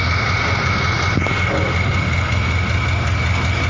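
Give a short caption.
Truck-mounted crane running, its engine humming under a steady high whine.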